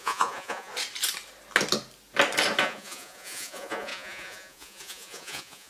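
Small plastic toy parts clicking and knocking against a yellow plastic Kinder Surprise capsule as it is opened and emptied, with light rustling in between; the loudest knocks come about one and a half to two and a half seconds in.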